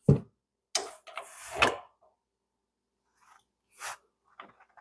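Adjustable wrench and pliers clanking and scraping against the brass gas-line fitting as the flexible gas connector's nut is tightened: a knock just after the start, a second or so of scraping, then a sharp metal click near four seconds and a few small ticks.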